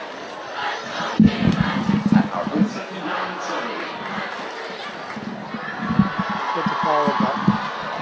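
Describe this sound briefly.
Football stadium crowd murmuring, with distant voices and scattered low thumps.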